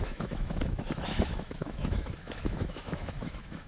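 Running footsteps of several runners on a dirt trail, a fast, irregular run of footfalls over a low rumble.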